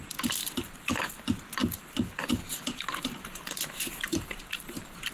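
A person chewing a mouthful of fish close to the microphone: irregular wet mouth clicks and smacks, several a second.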